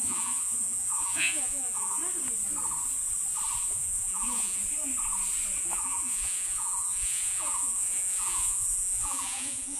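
Steady, high-pitched insect chorus, typical of crickets, with a short chirping note repeating about twice a second. There is a single sharp click about one and a half seconds in.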